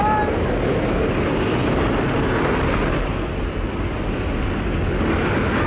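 Loud, steady noise of a skydiving jump plane's engine and the wind rushing through its open door, heard from inside the cabin. Brief voice calls rise over it at the start and again near the end.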